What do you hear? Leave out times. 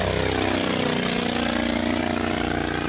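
Legal Eagle ultralight's four-stroke V-twin Generac engine running at takeoff power.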